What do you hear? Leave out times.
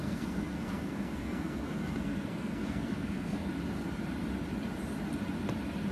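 Steady cabin noise of a Boeing 737-800 taxiing, heard from a window seat beside the wing: its CFM56-7B turbofan engines running at low taxi thrust, a continuous low rumble with a faint steady whine above it.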